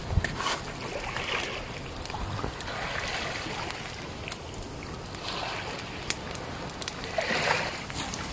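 Small waves washing in about every two seconds, with a few sharp clicks.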